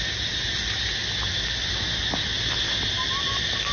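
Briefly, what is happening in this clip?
Steady, high-pitched insect chorus droning without a break.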